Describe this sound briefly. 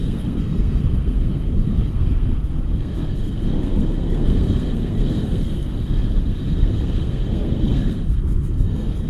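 Wind rushing over the microphone of a camera carried on a tandem paraglider in flight.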